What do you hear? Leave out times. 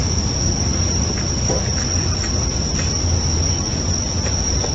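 A cat eating dry kibble from a bowl.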